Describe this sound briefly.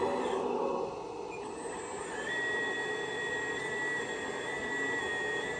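LESU Carter374 RC hydraulic excavator.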